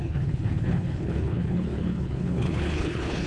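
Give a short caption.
Street traffic.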